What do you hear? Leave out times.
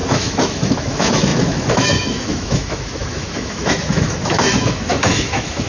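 Passenger train's coaches rolling along the track, heard close to the wheels from the coach doorway: a steady run with irregular clacks as the wheels cross rail joints and points.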